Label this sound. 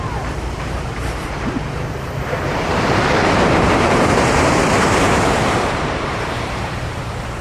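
ocean waves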